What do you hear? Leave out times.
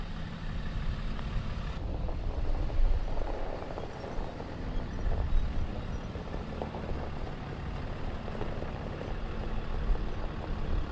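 Cummins diesel engine of a Ram 5500 truck running at low speed as the truck drives into its parking spot, a steady low rumble.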